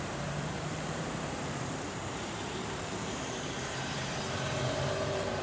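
Street traffic: cars driving past close by, a steady mix of tyre and engine noise with a low hum, a little louder near the end as another vehicle comes by.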